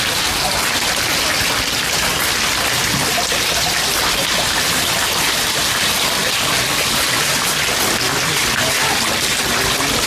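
Rain falling: a steady hiss with many small, irregular drop ticks.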